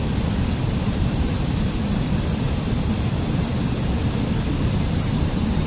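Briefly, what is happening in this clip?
Mountain stream rushing over rocks and small cascades.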